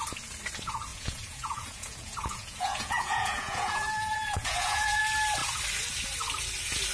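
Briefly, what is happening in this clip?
Shol (snakehead) fish steaks sizzling as they fry in hot oil in an iron wok, with the metal spatula scraping the pan now and then. Chickens cluck in short repeated notes.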